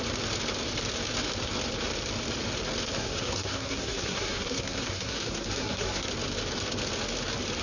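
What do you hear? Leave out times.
Steady vehicle noise on a highway: a low engine hum under an even rush of road and tyre noise, with no sudden impacts.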